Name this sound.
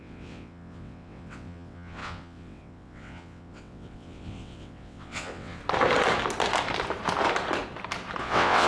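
plastic packaging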